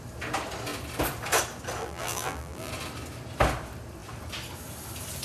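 Scattered clicks and knocks of kitchenware, the loudest about three and a half seconds in. Under them, curry powder sizzles faintly in hot vegetable oil in a pot, with a low steady hum.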